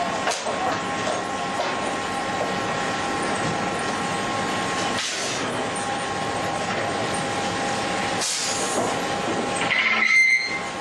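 Sawmill lumber-stacking machinery running: a steady mechanical din with several whining tones and a few sharp knocks. A brief high squeal comes near the end.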